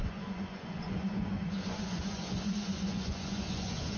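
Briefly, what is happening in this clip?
Railway carriages rolling past over a timber trestle, their wheels on the rails giving a steady heavy rumble. Over it come spells of high squealing from the wheels.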